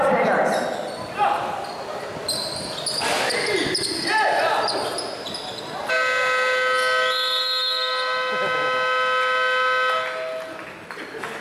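Basketball game horn sounding one steady, multi-pitched blast for about four seconds, starting about halfway through. Before it, players shout and the ball and shoes sound on the court in a large, echoing gym.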